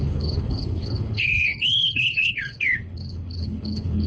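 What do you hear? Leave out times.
Orange-headed thrush singing.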